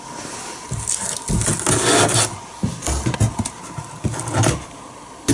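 Intermittent rubbing and scraping handling noises, with one sharp click about two and a half seconds in.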